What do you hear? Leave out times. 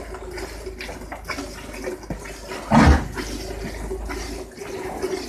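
Milk squirting in quick streams into a steel pail as a water buffalo is milked by hand.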